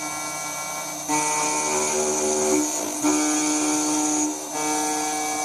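CNC router spindle with an end mill milling aluminium: a steady whine of several tones over a cutting hiss. The cut steps louder about a second in, dips briefly near three seconds and again near five, with the whine's pitch shifting at each change.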